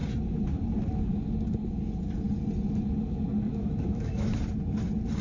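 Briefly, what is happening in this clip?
Steady low mechanical rumble with a constant hum, with a few light clicks and rattles of a wire grill basket being handled.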